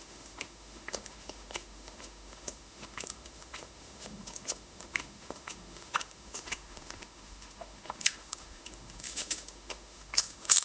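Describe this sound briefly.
Close-miked eating sounds: chewing of khachapuri bread crust with small wet mouth clicks.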